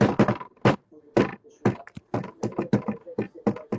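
Hands slapping a surface in a quick improvised drum roll, about eight strikes a second at first, then slower, irregular slaps.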